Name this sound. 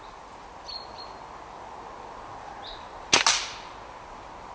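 air rifle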